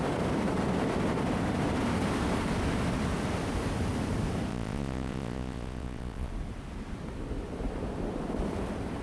Sound of the waves, wind, Wave impact produces rolling stones
Zoom H2n MS+XY